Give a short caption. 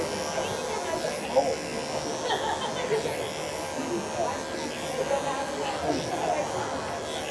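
Andis Pulse ZR II cordless dog clipper with a stainless steel attachment comb, running with a steady buzz as it is drawn through a doodle's coat. Voices are heard in the background.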